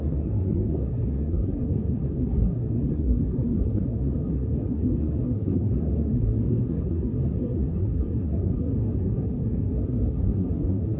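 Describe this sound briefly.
Airbus A320 cabin noise during the climb, heard from a window seat by the wing: a steady low rumble of engines and airflow with a faint hum over it.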